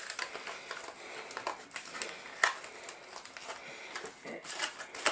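Thin aluminium foil takeaway container crinkling and clicking as pizza dough is pressed into it by hand, with faint irregular crackles and a few sharper ticks.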